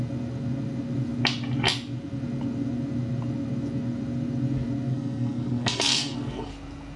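A small steel pin clicking against a carbon-fibre rod as it is pushed in and pulled out, a snug push fit: one sharp metallic click at the start, two more about a second and a half and one and a half seconds in, and a short scrape about five and a half seconds in. A steady low hum runs underneath and drops away near the end.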